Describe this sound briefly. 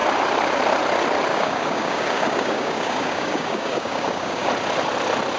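Zenith STOL CH 750 light aircraft's engine and propeller running at low power as it taxis.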